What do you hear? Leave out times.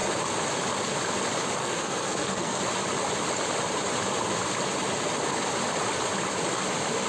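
Small rocky stream with a little waterfall spilling into a pool: a steady rush of running water.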